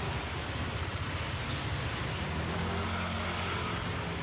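Yamaha Aerox 155's single-cylinder scooter engine idling steadily during a tune-up, loud and close.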